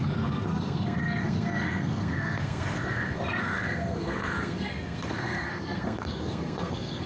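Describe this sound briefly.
A bird calling over and over.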